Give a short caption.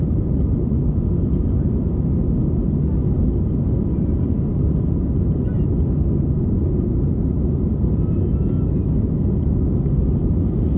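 Jet airliner cabin noise during climb-out: a steady, loud rush of engines and airflow heard through the fuselage.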